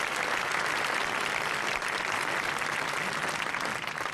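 Concert audience applauding steadily, starting to thin out near the end.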